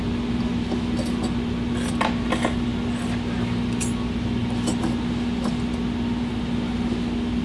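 Small steel differential parts and coil springs clicking and clinking lightly as they are handled on a wooden workbench, a few faint clinks two to five seconds in, over a steady hum.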